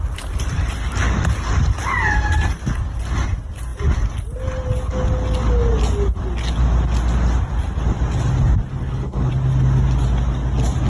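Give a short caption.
A child's small plastic three-wheeled kick scooter rolling and rattling over asphalt as it is pushed along, with a few short high gliding chirps or squeaks now and then.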